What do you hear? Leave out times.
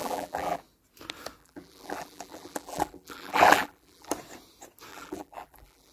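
Handling noises from a model railway point and its Peco PL-10 point motor being picked up and moved about on a tabletop: scattered clicks, taps and rustles.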